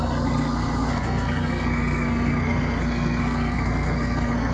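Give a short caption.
Massey Ferguson 6712 tractor's diesel engine running steadily.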